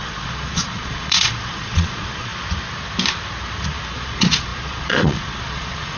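Irregular small clicks and taps of hands handling the opened gearbox end of a cordless drill, its metal plate, screws and shaft, with a screwdriver nearby. About a dozen sharp ticks are spread over several seconds, the loudest a quick double knock about five seconds in.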